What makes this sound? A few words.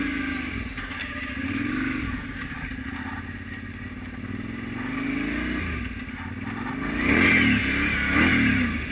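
ATV engine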